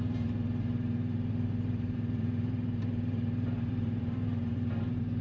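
An engine running steadily at idle, a low even drone. A few faint clicks of hand work are heard over it.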